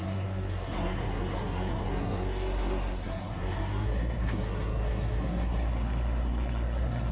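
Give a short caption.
Kenworth T800 semi truck's diesel engine pulling a loaded lowboy, running loud, its pitch climbing and dropping back several times as it shifts through the gears.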